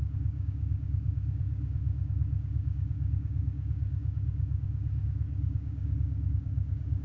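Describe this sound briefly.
Naturally aspirated Subaru flat-four boxer engine idling through a fully custom dual exhaust: a steady, low, purring burble at the tailpipes.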